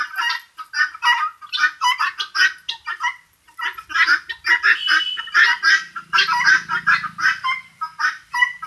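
Helmeted guineafowl calling: many short, harsh calls in quick succession, with a brief pause about three seconds in.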